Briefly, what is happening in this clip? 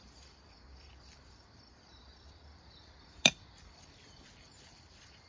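Insects chirping steadily in a high, even band, with stretches of low rumble underneath.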